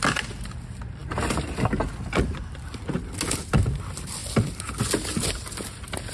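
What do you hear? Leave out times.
Dry deadwood and brush snapping and cracking as a long dead branch is pulled free from a pile of fallen logs, with dry leaves and twigs rustling. The snaps come irregularly.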